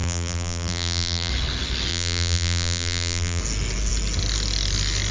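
Suzuki outboard motor running steadily: a constant low hum under an even hiss.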